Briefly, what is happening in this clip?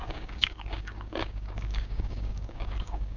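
Close-miked chewing and crunching of a mouthful of rice and raw vegetables.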